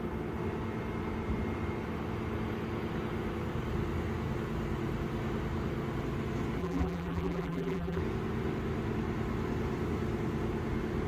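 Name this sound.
travel lift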